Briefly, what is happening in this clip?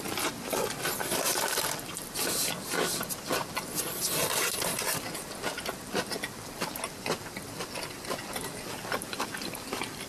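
Biting and chewing a crunchy fried-chicken chalupa shell.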